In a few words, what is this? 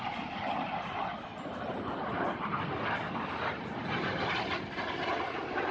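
jet aircraft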